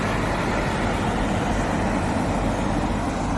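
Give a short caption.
A road vehicle passing in the fog.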